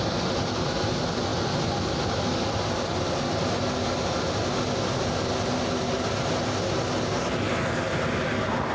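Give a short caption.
A boat's engine drones steadily under way, mixed with the rush of churning wake water along the hull.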